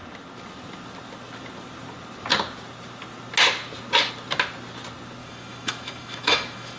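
Irregular light clicks and taps of plastic cable connectors rattling against the drive and metal case as the power and data cables are wiggled loose from a desktop computer's optical drive, starting about two and a half seconds in and coming faster near the end, over a faint steady hum.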